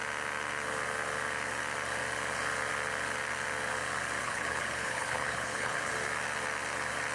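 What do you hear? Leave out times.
Rotax 912iS Sport fuel-injected flat-four aircraft engine idling steadily on the ground with its propeller turning and its top cowling off.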